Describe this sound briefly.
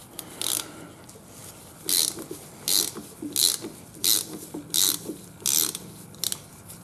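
Hand ratchet clicking in short bursts on its return strokes as it turns a slit steel fitting down into damaged pipe threads in a hydraulic floor jack's base, using the fitting as a makeshift tap; the threads are tight and the fitting is turning under pretty good pressure. A couple of single bursts come first.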